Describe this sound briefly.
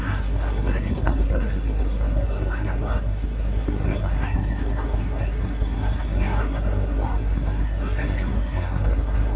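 Helicopter engine and rotor noise heard inside the cabin in flight: a loud, steady low drone with steady whining tones above it.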